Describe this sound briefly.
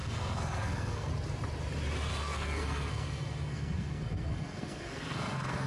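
Street traffic.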